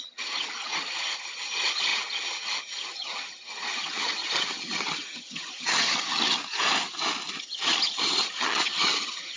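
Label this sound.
tarp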